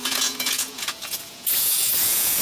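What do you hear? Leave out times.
Angle grinder grinding rusty steel tubing in long passes, broken by short pauses and two runs of quick stuttering contacts.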